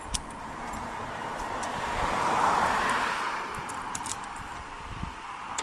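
A car passing by, its noise swelling and then fading over a few seconds, with a few light clicks near the end as a key goes into the towbox's lock.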